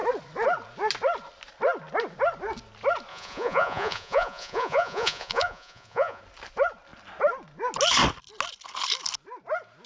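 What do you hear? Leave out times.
A hunting dog barking in a fast, unbroken run of barks, baying at a shot wild boar down in the thicket.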